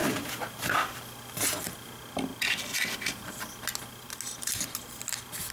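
Plastic LEGO bricks clicking and tapping as they are handled and pressed together: a scattering of sharp little clicks.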